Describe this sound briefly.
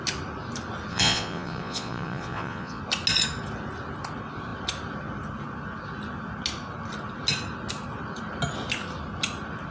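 Metal fork and spoon clinking and scraping against a ceramic plate while eating: a scatter of short sharp clinks.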